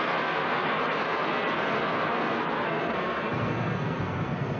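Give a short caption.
Rubber-tyred Montreal Metro train pulling out of the station, a loud rushing noise that thins and fades as it goes into the tunnel.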